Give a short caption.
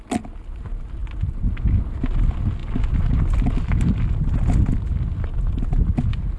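Trek Roscoe 6 mountain bike ridden over a dirt forest singletrack, heard from a mounted camera: a steady low rumble of tyres and frame.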